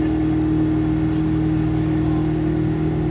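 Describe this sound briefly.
Motorboat engine droning steadily across the water.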